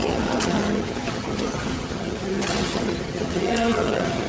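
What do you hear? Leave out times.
Judo practice on tatami mats: scattered thuds of bodies and feet hitting the mat.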